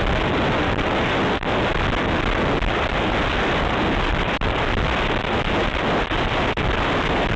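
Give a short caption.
Snowmobile engine running at speed under heavy wind buffeting on the microphone, loud throughout.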